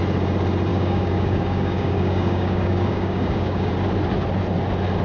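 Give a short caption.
Peterbilt cabover semi truck's diesel engine running steadily at highway cruise: a constant low drone with road noise, no change in pitch.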